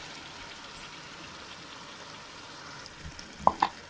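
Minced meat sizzling steadily in a steel pot as yogurt is poured in. Near the end a wooden spoon knocks sharply several times while it scrapes the last of the yogurt out of a plastic cup.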